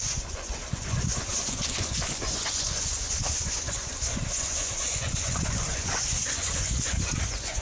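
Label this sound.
leaf rustling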